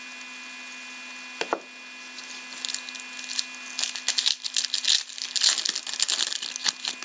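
Foil trading card pack being torn open and handled, a quick run of crisp crinkles and crackles starting about two seconds in.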